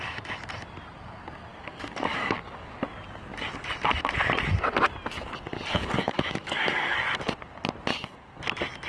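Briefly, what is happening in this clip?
Footsteps through dry grass and brush, with irregular crackling of stems and sharp snaps. Hoodie fabric rubs against the microphone as the camera swings at chest height.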